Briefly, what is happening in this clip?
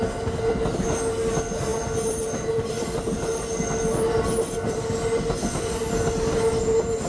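A Kintetsu train running past on the track.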